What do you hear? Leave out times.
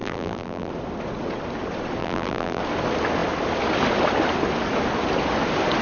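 Ocean surf.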